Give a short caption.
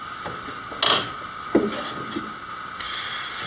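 Bar clamps being handled and tightened on a plywood sheet.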